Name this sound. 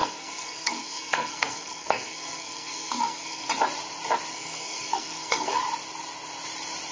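stir-frying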